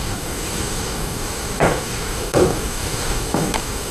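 A few short, light clicks and taps, about four, spread through the second half, made while writing on a computer whiteboard; low room tone between them.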